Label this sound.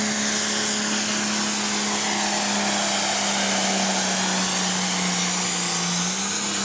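tractor engine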